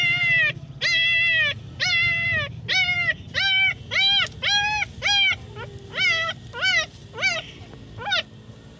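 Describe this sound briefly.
Young puppy crying.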